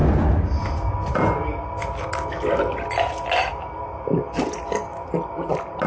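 Small clinks and knocks of a drinking glass and bottle handled on a table, with a louder knock about a second in and another near the end.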